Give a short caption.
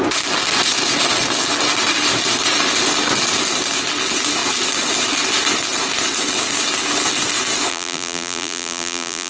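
Stick-welding arc from a DC inverter welder, a dense, steady crackle.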